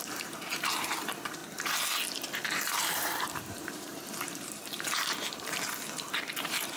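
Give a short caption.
Chicken and broccoli in a thick sauce being stirred around a wok.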